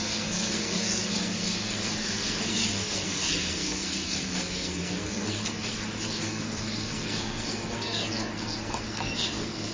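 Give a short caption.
Birds chirping faintly in short calls, over a steady low hum, with small soft snips of scissors cutting paper.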